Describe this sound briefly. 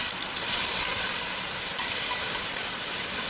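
Tomato slices, shallots and green peppercorns sizzling in hot oil in a large aluminium pot while chopsticks stir them.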